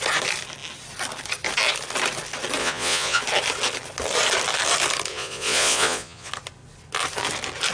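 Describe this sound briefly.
Latex 260 modelling balloon rubbing and squeaking against itself and the hands as it is twisted and bent into a pony, in irregular spurts with a few short pauses.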